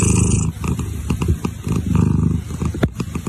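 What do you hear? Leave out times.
A domestic cat purring: a low, fast rumble that rises and falls in a few long swells.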